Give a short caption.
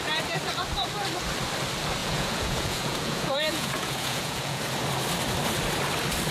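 Steady rush of a stream running over rocks.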